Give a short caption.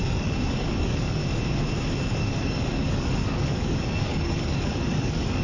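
Loud, steady jet whine on the airport ramp with two high, piercing steady tones over a dense roar.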